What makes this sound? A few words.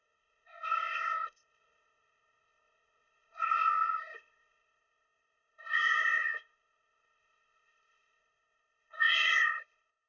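cat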